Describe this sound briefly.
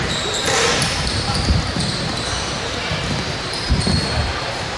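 Basketball bouncing on a hardwood gym floor in irregular thumps.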